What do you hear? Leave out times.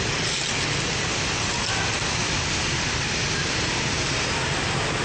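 Steady outdoor background noise, an even hiss over a low rumble.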